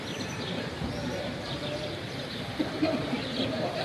Rynek Kościuszki, Białystok, Poland - (128 BI) Rynek Kościuszki
Binaural recording of a square atmosphere during late May.
Recorded with Soundman OKM on Sony PCM D100
województwo podlaskie, Polska, 29 May 2021, 15:59